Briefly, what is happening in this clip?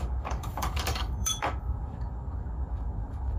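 Chopsticks picked up from a wooden tray: a quick run of light clicks and taps.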